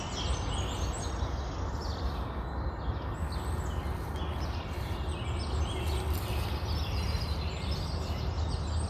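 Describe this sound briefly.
Brood X periodical cicadas chorusing: a steady hum with pulsing, higher buzzes laid over it, above a constant low rumble.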